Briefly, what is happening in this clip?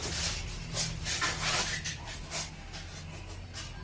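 Handling noise.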